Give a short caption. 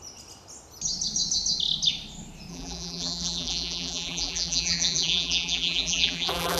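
Small songbirds singing and calling in bare woodland, several short high phrases overlapping.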